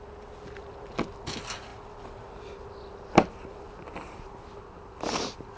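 Knife cutting a bell pepper on a plastic cutting board: a few light clicks and one sharp knock of the blade hitting the board about three seconds in, then a short scraping cut near the end.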